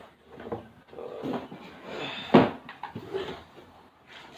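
Cardboard box and packaged items being handled: a series of rustles and knocks, with one sharp knock near the middle.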